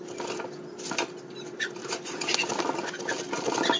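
Hand pruning saw cutting through a thick bonsai branch: a run of quick back-and-forth scraping strokes that gets busier and louder about two seconds in.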